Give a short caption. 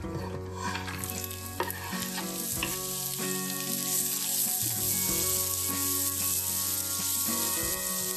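Chopped onion and carrot frying in oil in a nonstick frying pan, sizzling steadily while a spatula stirs and scrapes them, with a few sharp taps.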